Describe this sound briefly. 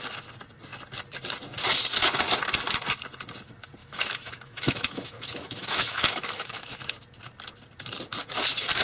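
A sheet of tissue foil (tissue paper glued onto kitchen foil) crinkling and rustling as it is folded and pressed into creases by hand, in repeated bursts with short pauses between.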